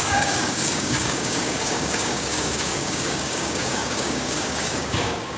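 Automatic pancake packing machine running, its conveyor belts carrying cakes along the line: a steady mechanical running noise with a strong hiss.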